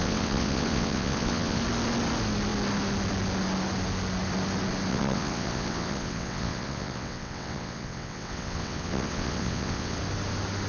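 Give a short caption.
Electric motor and propeller of an FMS Bf-109 RC model warplane in flight, heard from a camera on board, over steady wind noise.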